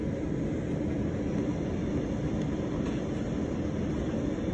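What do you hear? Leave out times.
Airliner cabin noise heard from a window seat during the descent to landing.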